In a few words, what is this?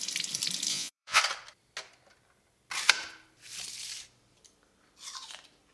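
faucet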